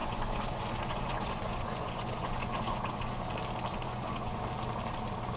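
Red braising sauce bubbling steadily in a pot of braised hairtail and potatoes, over a constant low hum.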